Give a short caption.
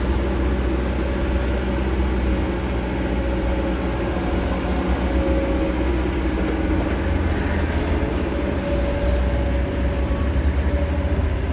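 Kobelco SK200 hydraulic excavator working: its diesel engine runs steadily under load with a constant whine, swelling a few times as it dumps mud into a dump truck and swings back to dig.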